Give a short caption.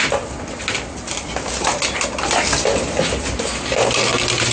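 Many puppies' claws clicking and pattering on a tile floor, with irregular taps and clatters of toys and a feeding pan being knocked about.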